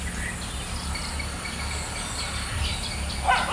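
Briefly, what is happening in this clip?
Birds calling and chirping over a steady low hum of outdoor background noise.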